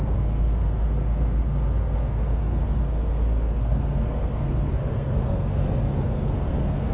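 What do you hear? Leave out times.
Cab-interior sound of a MAN TGX 18.470 truck cruising: the steady low drone of its 12.4-litre straight-six diesel together with tyre and road noise.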